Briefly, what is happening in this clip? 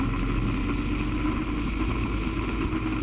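A vehicle's engine running at a steady cruise: a constant hum that drifts slightly up and down in pitch, over steady road noise.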